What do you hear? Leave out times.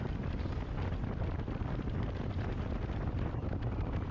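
Steady wind rush on the microphone over the engine and water noise of a 26-foot Cheetah Wildcat powerboat running at about 40 mph.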